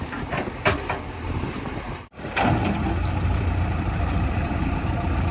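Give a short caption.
JCB 3DX backhoe loader's diesel engine running steadily.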